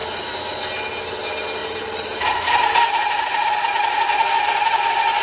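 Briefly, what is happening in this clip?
Ryobi 9-inch benchtop bandsaw running and resawing a tall board, the blade cutting steadily through the wood.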